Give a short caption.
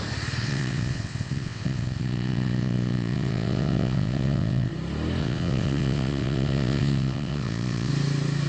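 Honda CB125f's small single-cylinder four-stroke engine on the move.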